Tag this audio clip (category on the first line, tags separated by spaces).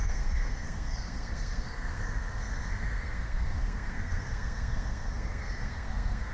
Soundscapes > Nature
field-recording natural-soundscape meadow soundscape raspberry-pi nature phenological-recording alice-holt-forest